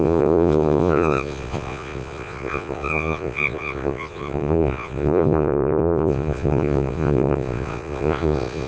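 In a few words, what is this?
animal calls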